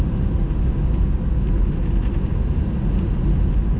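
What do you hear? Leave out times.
Steady low rumble of the engines and airframe heard inside the cabin of an Airbus A320-214 with CFM56-5B engines, with a few faint steady tones over it. The level holds even, with no spool-up, as the aircraft moves on the ground shortly before takeoff.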